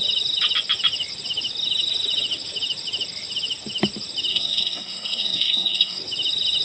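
Night insects chirping: a steady high trill, with a pulsed chirp repeating a few times a second. There is a few faint clicks about half a second in and a brief knock about three and a half seconds in.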